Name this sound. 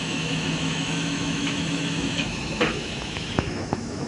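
CNC milling machine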